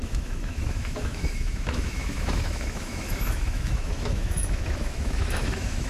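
Wind buffeting a GoPro microphone with a steady low rumble, over a mountain bike's tyres rolling on a packed dirt trail at downhill speed, with a few light rattles from the bike.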